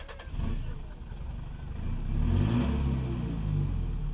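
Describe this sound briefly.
Lifted pickup truck's engine being started.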